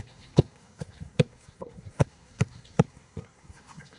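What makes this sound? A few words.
knocking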